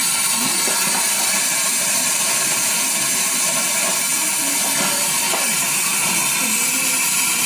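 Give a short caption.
De'Longhi ECO310 espresso machine hissing steadily as steam escapes, with its steam knob turned open. Two faint ticks come late on.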